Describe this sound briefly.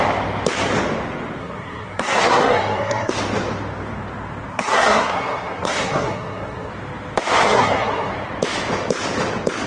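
King of Brocade Crown 25-shot firework cake firing.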